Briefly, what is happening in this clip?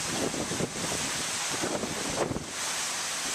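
Steady rushing noise.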